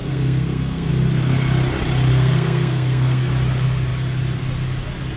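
Motor vehicle engine running steadily as a low drone, with traffic noise over it that swells a little in the middle.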